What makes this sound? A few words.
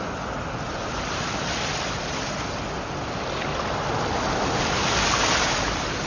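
ocean waves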